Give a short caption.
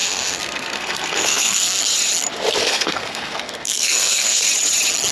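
Water of a spring-fed trout stream trickling and splashing.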